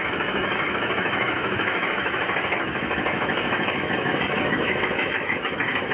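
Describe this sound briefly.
Roller coaster chain lift hauling the car up the lift hill: a steady, rapid mechanical clatter of chain and track clicks, heard from inside the car.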